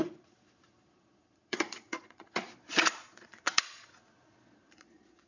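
Sharp hard-plastic clicks and knocks from a Silvercrest cordless stick vacuum's body being handled and turned over around its battery compartment, most of them bunched about one and a half to three and a half seconds in.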